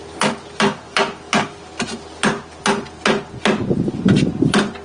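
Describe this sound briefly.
A Nessmuk-pattern knife chopping into a wooden board.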